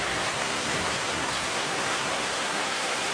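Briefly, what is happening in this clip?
Steady rushing noise of breaking surf, with a faint steady low drone from the inboard engines of wooden fishing boats pushing through the waves.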